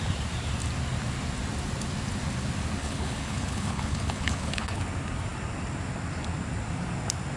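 A wooden spoon stirring a thick milk sauce in a metal pan over campfire embers, with scattered light clicks and a pair of sharp clicks near the end, over a steady low rumble.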